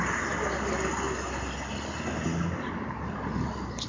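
Car's low, steady engine and road hum heard from inside the cabin.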